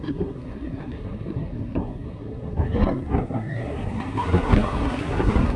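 Wind buffeting the microphone over the low rumble of a steel roller coaster train running along its track at speed. It grows louder about two and a half seconds in, with a few short clatters.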